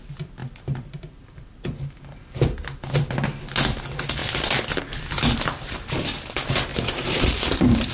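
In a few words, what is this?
plastic wrap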